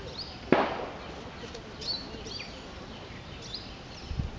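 A single sharp bang about a second in, over short, high, falling bird chirps repeated every second or so, with a low dull thump near the end.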